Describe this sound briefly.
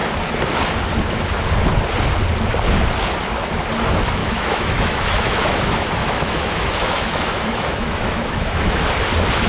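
Wind buffeting the microphone over water rushing and splashing, from a small sailing dinghy under way. The noise is loud and steady, with gusts coming and going.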